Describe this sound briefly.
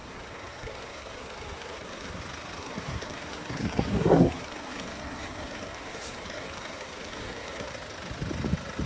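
Steady outdoor traffic noise with a few handling knocks and bumps.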